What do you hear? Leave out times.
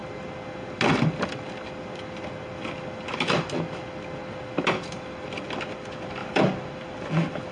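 Clear plastic door shield crinkling and crackling in irregular clusters of sharp clicks as it is pulled away from its rubbery sealant.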